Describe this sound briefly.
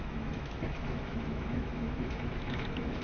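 1960s Class 122 'Bubble Car' diesel railcar running along the line: a steady underfloor diesel engine drone with many clicks and rattles from the running gear and bodywork.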